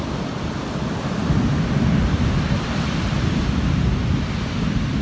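Ocean surf breaking and washing up the beach, swelling louder about one and a half seconds in and easing off near the end, with wind rumbling on the microphone.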